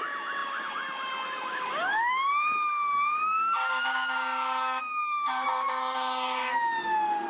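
Fire engine siren on an emergency run: a fast warbling yelp over a falling wail, then a wail that sweeps sharply up and slowly winds down. Two long, steady horn blasts sound over it near the middle.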